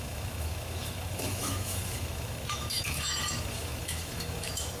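Small metal carburetor parts clicking and clinking against the Tillotson Model X carburetor casting as it is handled and turned over, in short irregular clusters of light taps.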